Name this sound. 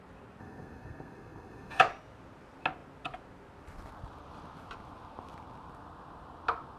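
motorcycle axle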